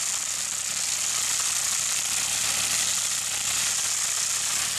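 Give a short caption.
Tractor engine running under load while a Calderoni side-mounted rotary inter-row weeder spins its rotor through grass and soil around orchard trees, a steady rough mechanical rattle.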